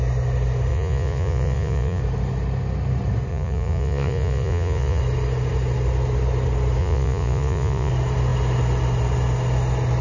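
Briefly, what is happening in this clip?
CAT 938G wheel loader's diesel engine running steadily under load as its front-mounted two-stage snowblower cuts through deep snow, a constant low hum.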